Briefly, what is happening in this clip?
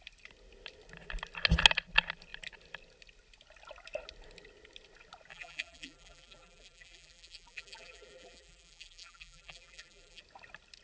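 Underwater sound picked up by a submerged camera: water moving around the housing.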